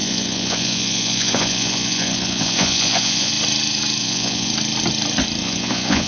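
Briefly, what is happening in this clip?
Hydraulic rescue-tool power unit running steadily while a Holmatro hydraulic tool works a car door, with scattered sharp cracks and snaps of metal and plastic as it bites.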